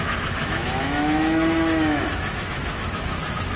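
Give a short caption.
Diesel-hauled passenger train passing: coaches rolling by with wheels clattering over the rail joints, and the WDG3A diesel locomotive's engine running further ahead.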